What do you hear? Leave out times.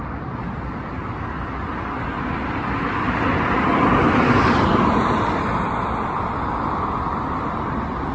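A car passing by on the road.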